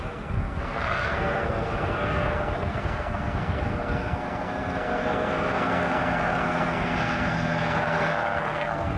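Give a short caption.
Air Command gyrocopter's engine and pusher propeller running in flight, a continuous buzzing engine note whose pitch wavers up and down.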